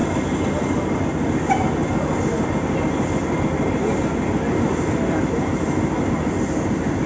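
Nilgiri Mountain Railway steam locomotive moving slowly through the station yard as it comes up to couple onto its carriages, a steady rumbling noise with no distinct chuffs.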